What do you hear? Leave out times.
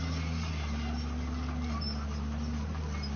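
Heavy diesel engine of earthmoving machinery running steadily, its pitch dipping and recovering several times as it works.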